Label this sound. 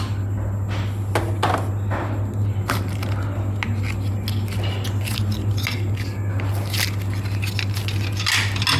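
toy handling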